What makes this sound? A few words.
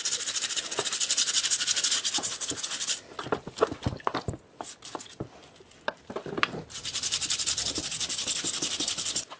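brush scrubbing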